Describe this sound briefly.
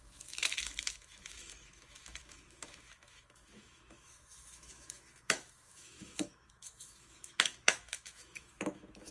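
Purple dyed chalk blocks being broken and crushed by hand into chunks and powder.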